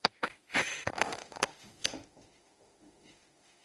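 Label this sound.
stationery handling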